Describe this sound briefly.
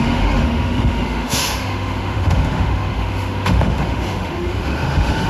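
Volvo automated side-loader garbage truck's diesel engine running as it creeps along the curb and picks up a trash cart.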